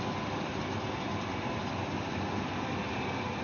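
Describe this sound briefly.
New Holland Clayson 8080 combine harvester running loud and steady at close range as it cuts and threshes standing wheat, its engine and threshing machinery churning together.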